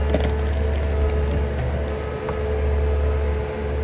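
A John Deere wheeled forest harvester's diesel engine running steadily as the machine drives on chained tyres, with a steady hum and a mid-pitched whine. A few sharp clicks and cracks come in the first half.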